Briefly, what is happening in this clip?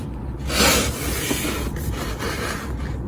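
Hands rubbing and sliding over a cardboard gift box and its paper sleeve as the box is turned, in irregular bursts of scraping rustle.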